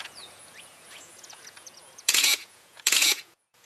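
A camera shutter firing three times in quick succession in the second half, each a short, sharp snap.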